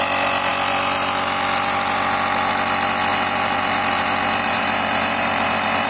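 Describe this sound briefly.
The small piston air compressor built into a Motomaster Eliminator 1400 booster pack runs steadily as it inflates a car tyre.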